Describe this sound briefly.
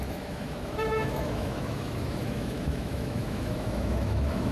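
Street traffic.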